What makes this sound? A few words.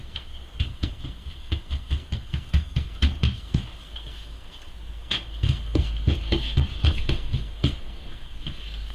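dough patting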